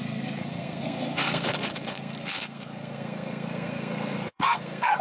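John Deere riding lawn mower engine running steadily at a distance, with a few brief scraping noises around one and a half seconds in. Near the end come three short, sharp pitched calls.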